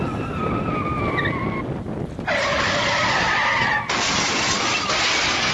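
Car tyres skidding and squealing over a steady rush of noise, the squeal loudest from about two and a half to four seconds in.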